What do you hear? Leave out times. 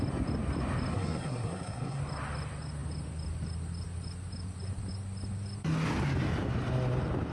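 Engines of cars lapping a road course.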